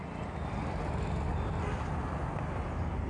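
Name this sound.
background noise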